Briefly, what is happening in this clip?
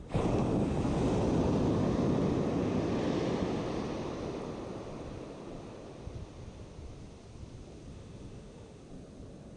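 Surf breaking and washing up a sandy beach.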